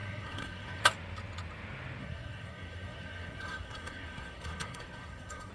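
Small parts of an antique kitchen scale clicking and tapping as they are fitted back into its housing during reassembly, with one sharp click about a second in and a smaller one near the end, over a low steady hum.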